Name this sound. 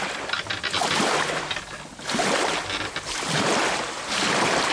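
water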